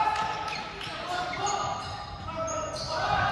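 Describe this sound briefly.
Indoor volleyball play: players' voices calling and shouting, with the sharp smacks of the ball being hit and striking the floor, echoing in a large gym.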